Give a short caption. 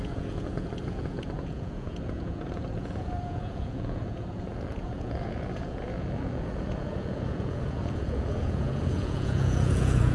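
Roadside traffic: motorcycles and cars driving past, their engines swelling and fading.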